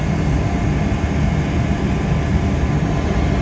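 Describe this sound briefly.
Cabin noise inside a Boeing 777-300 taxiing: a steady low rumble from the engines at taxi power, with a faint whine over it.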